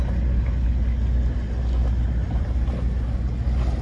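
Boat engine running with a steady low rumble, over water noise and wind on the microphone.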